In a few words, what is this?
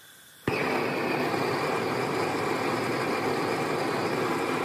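gas torch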